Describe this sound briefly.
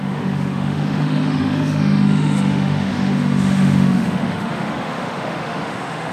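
Steady road traffic noise.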